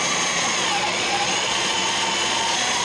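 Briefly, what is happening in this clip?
Magnetic-base drill running a carbide annular cutter through spring steel: a steady motor whine whose pitch wavers as the cutter bites and loads.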